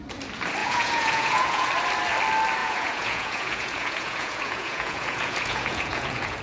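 Audience of schoolchildren applauding, breaking out about half a second in and carrying on steadily, with a wavering high held note over the clapping for a couple of seconds early in the applause.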